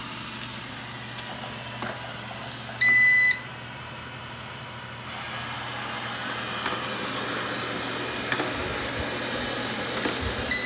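Coredy R750 robot vacuum running: a steady whir from its suction fan and brushes that grows somewhat louder about halfway through. Two half-second beeps, about two and a half and ten and a half seconds in, and a few light clicks.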